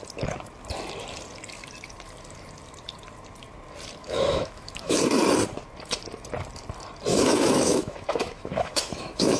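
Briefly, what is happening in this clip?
Wet eating sounds of a person eating braised pork and curry with rice.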